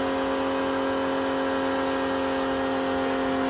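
Kapicon KP 40 pressure washer running steadily at full pressure, its motor and pump giving an even, unchanging hum while the gun sprays a water jet.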